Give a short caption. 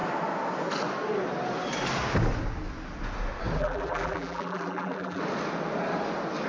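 Ice hockey game sound in an arena: steady crowd chatter with repeated sharp knocks from sticks, the puck and players hitting the boards.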